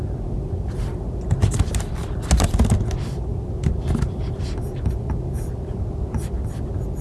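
Keystrokes on a computer keyboard: scattered quick taps, with the loudest cluster of clicks a little under two and a half seconds in, over a faint low background hum.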